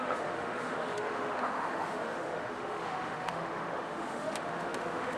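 A steady engine drone holding one constant pitch, over outdoor city ambience with faint distant voices.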